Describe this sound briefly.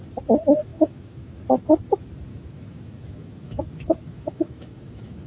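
Chickens clucking in short, scattered calls.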